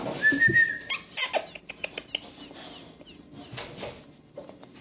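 Robin nestling being hand-fed from a syringe: a short high note about half a second in, then a quick run of sharp clicks and squeaks as it takes the food, fading to faint high peeps.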